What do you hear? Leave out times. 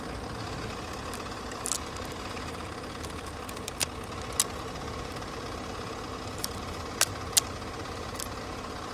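A car engine idling steadily, with scattered sharp plastic clicks as a hard plastic tape dispenser is handled and set on concrete.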